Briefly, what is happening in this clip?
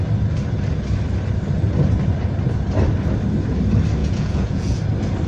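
Passenger train running along the track, heard from inside the carriage: a steady low rumble of wheels on rails with a few faint knocks.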